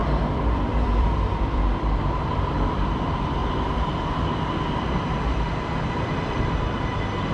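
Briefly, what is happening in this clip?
MRT train standing at the station platform.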